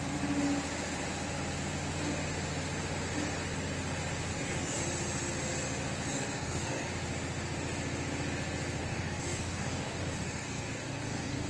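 HT20 riding tractor's engine running steadily at idle, shortly after its first cold start after long storage.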